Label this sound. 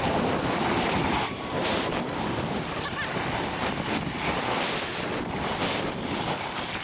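snowboard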